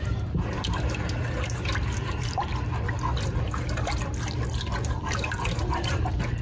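A whisk stirring a thin cheese sauce of milk, egg and melting shredded cheese in a saucepan: liquid swishing and dripping, with irregular light clicks as the whisk works over the bottom of the pot so the sauce does not scorch.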